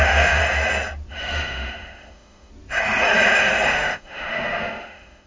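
Heavy, hoarse breathing just after a heavy metal track cuts off: two breaths, each a loud noisy part followed by a softer one, with a low bass note dying away under the first.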